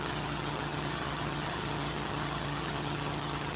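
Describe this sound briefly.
Victa four-stroke lawn mower engine starting up: it fires unevenly for a moment.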